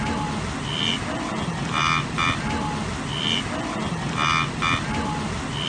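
Wildebeest calls, a short recording played in a loop that repeats about every two and a half seconds.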